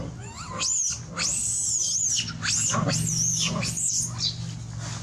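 Young macaque screaming: a run of shrill, high-pitched screams that sweep up and fall away, from about a second in until near the end. These are the distress screams of a small monkey under attack by a larger one.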